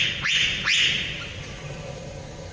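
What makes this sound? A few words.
wood thrush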